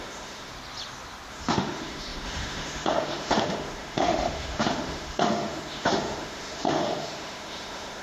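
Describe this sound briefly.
Padel rally.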